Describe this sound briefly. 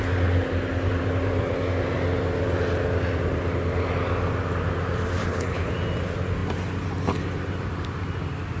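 Claas Jaguar 970 self-propelled forage harvester chopping silage maize and blowing it into a trailer pulled alongside by a tractor.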